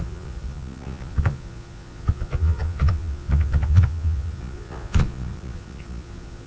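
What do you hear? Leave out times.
Typing on a computer keyboard: irregular key clicks, some sharper than others, over a faint steady hum.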